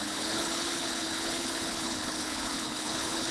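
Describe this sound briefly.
Electric motors and propellers of a TenTech Thug 250 FPV quadcopter heard from its onboard camera: a steady buzzing whine whose pitch wavers up and down with the throttle as it flies.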